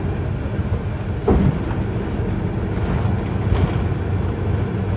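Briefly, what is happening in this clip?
Isuzu Erga Mio city bus's inline-six diesel engine running under way, heard from inside the cabin.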